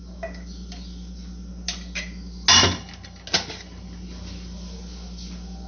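Kitchenware and a glass jar being handled on a countertop: a few light clinks, then a sharp knock about two and a half seconds in and a smaller one shortly after.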